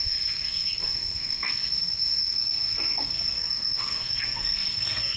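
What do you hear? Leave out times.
A steady, high-pitched insect drone: one unbroken tone that does not waver.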